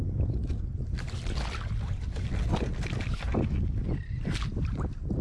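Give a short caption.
Strong wind buffeting the microphone aboard a fishing kayak, a steady low rumble throughout, with irregular clicks and rustles from a landing net, rod and fish being handled.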